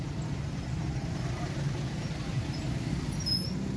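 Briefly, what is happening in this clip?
Slow-moving road traffic: engines of cars, motorcycles and auto-rickshaws running steadily at a crawl, with a few brief high chirps.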